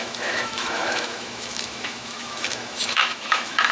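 Hands massaging oiled, seasoned raw steaks in a dish: faint wet squishing of oily meat, with a few short sharp smacks and clicks about three seconds in.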